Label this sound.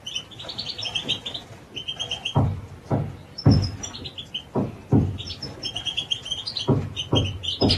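goldfinch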